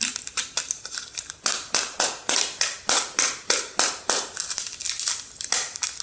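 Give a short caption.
Crinkling and rustling of a small packaged instant-noodle seasoning sachet handled between the fingers: a few rustly bursts with pauses.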